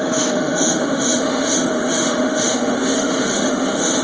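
Wave brush bristles swishing over short hair in quick repeated strokes, about two a second, over a steady background hum.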